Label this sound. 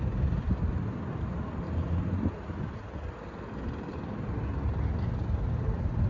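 ambient rumble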